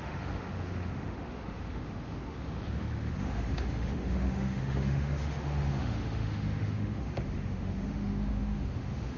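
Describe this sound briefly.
City street traffic: vehicle engines running close by.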